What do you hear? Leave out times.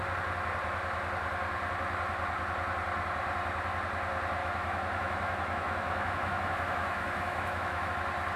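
A motor engine running steadily and loudly.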